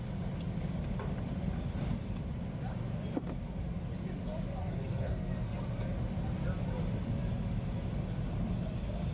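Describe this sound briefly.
Steady low engine rumble heard from inside a car on a ferry's enclosed car deck, the ship's engines and idling vehicles blending into one drone.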